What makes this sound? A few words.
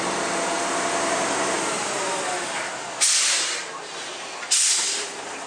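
garbage truck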